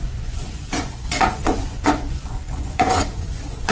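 A silicone spatula stirring and scraping chopped onion, garlic and ginger around a nonstick kadhai as they sauté in oil, with a light sizzle underneath. There are about six short scrapes, unevenly spaced.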